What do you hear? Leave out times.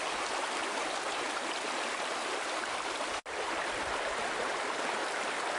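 Shallow stream rushing over rocks, a steady even wash of water.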